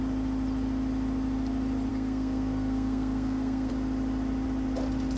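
Tay-mar screed mixer running steadily with a constant mechanical hum. About five seconds in there is a brief clatter, and just before the end a louder, rougher noise comes in on top of the hum.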